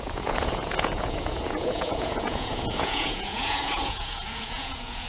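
RC model jet ski running at speed across the water, its motor and the rush of its wake getting louder as it passes close about three seconds in, then dropping away as it heads off.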